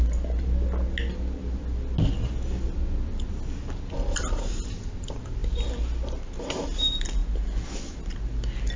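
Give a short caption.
Close-miked eating sounds: drinking, swallowing and chewing.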